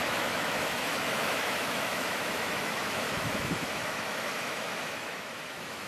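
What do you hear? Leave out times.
Ocean surf breaking and washing in a continuous rush that swells and ebbs, with gusts of wind buffeting the microphone.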